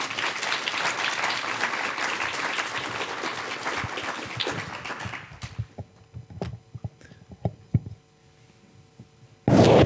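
Audience applauding for about six seconds, then dying away into a few faint knocks, with a loud thump near the end.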